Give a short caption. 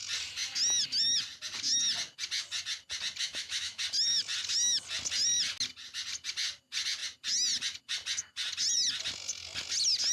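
Bird-lure recording mixing the calls of small garden birds (olive-backed sunbird, common iora, prinia and sooty-headed bulbul), with rapid, densely repeated high chirps and whistled notes that go on with only brief breaks.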